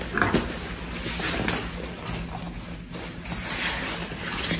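Cordura nylon backpack and its straps rustling as it is lifted and swung onto the wearer's shoulders, with a sharp light click about one and a half seconds in.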